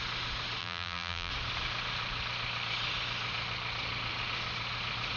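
A vehicle engine idling: an even low hum under a constant hiss, with no change in speed.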